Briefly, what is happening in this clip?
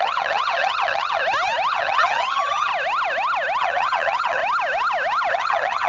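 Emergency sirens from police motorcycles leading a line of fire engines.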